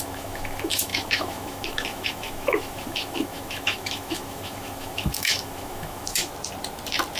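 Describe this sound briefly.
Guinea pig crunching and chewing green bell pepper: a scattered series of short, crisp crunches.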